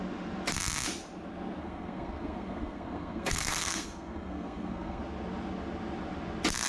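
MIG welder striking three short tack welds on the steel door skin of a 1948 Chevrolet, each a burst of arc about half a second long, a few seconds apart, over a steady low hum.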